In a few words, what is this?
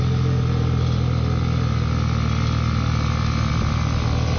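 engine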